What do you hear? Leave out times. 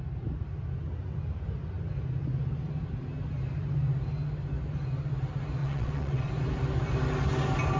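Metra diesel-hauled commuter train passing.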